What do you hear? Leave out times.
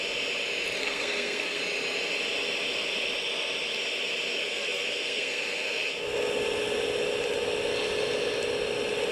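RC model excavator's electric hydraulic pump whining steadily.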